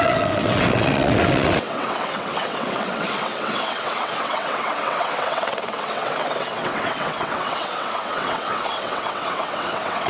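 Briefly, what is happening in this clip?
Freight cars of a CSX double-stack intermodal train rolling past on the rails, a steady rumble of wheels on track.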